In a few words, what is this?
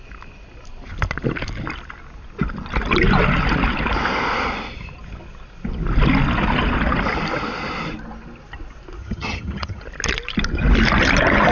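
air bubbles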